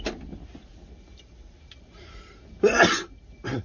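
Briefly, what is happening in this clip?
Handling noise from reaching and rummaging behind the seats of a truck cab.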